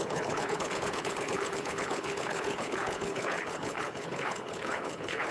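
Game-show prize wheel spinning, its pointer clicking rapidly against the pegs. The clicks slow as the wheel loses speed.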